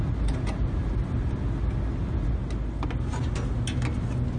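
Scattered light clicks and ticks of small metal parts being handled as a mounting bracket and its hardware are fitted to an ice machine's sheet-metal frame, over a steady low hum.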